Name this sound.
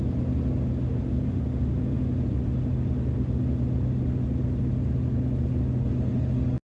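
propeller plane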